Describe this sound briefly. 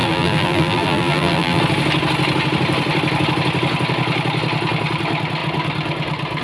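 Diesel engine of a homemade ledok dump truck running while the truck is driven.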